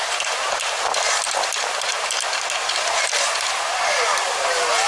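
Irregular clicks and light metallic ticks as a French-built Ford flathead V8 engine is turned over by hand. The crank goes round despite a few stuck valves.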